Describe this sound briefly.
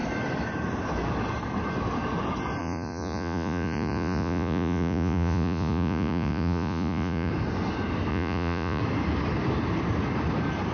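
Intermodal freight cars carrying truck trailers rolling past on the rails, a steady rumble and rattle of wheels.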